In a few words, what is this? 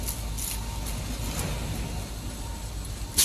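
packing machine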